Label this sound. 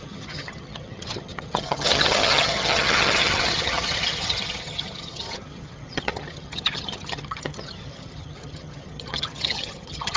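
pouring water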